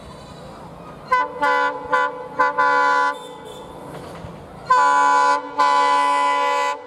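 Air horn of an approaching WDG4 (EMD GT46MAC) diesel locomotive: a quick series of short toots about a second in, then two long blasts near the end, over a faint rumble of the train.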